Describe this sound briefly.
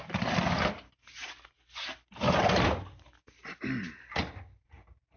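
Aluminum vacuum dirt can being handled.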